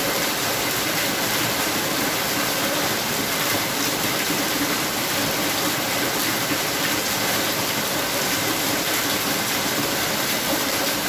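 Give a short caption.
Steady rain falling: an even, dense hiss with fine ticks of single drops.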